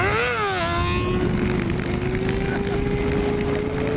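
Sport bike's engine revving up hard and dropping in pitch at a gear change just under a second in, then a high steady engine note that climbs slowly as the bike accelerates away. Wind rushes over the microphone of the moving motorcycle throughout.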